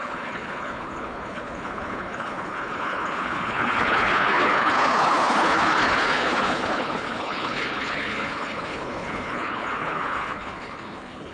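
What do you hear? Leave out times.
Distant jet noise from a Boeing 777-300ER's twin GE90 engines at takeoff thrust during the takeoff roll.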